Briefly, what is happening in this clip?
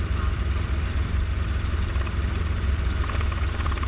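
Small helicopter in flight, heard from inside the cabin: the engine and rotor running as a steady, loud, deep hum that does not change.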